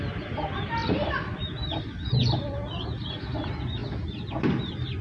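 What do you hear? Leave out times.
Aseel chickens clucking softly, among many short high chirps and a few sharp taps.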